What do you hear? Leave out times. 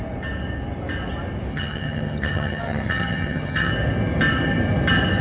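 Metrolink train led by an F59PHR diesel locomotive approaching and passing, its rumble growing steadily louder.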